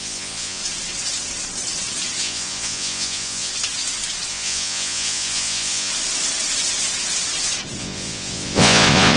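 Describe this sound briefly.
Thunderstorm recording played from a 1956 vinyl record: steady rain with a few low rumbles of thunder.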